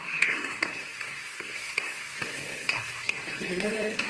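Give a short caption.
Chopped onion, green chillies and cumin seeds sizzling in hot oil in an electric rice cooker's aluminium pot, frying toward golden brown.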